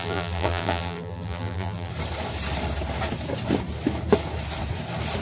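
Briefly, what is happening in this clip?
A large cardboard box handled and lowered over a small tree, with scattered scrapes, taps and rustles of cardboard against leaves, over a steady low hum.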